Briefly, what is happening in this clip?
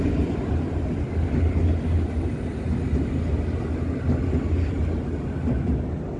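Passenger train crossing a steel truss railway bridge.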